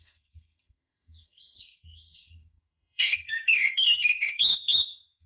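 Orange-headed thrush singing: two soft whistled notes, then about three seconds in a loud, quick run of about eight varied whistled and chattering notes lasting about two seconds.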